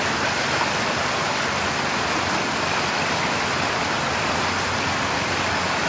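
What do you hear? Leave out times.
Water pouring over a low river weir, a steady rushing sound.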